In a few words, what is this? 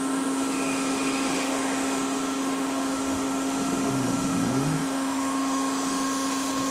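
laser machine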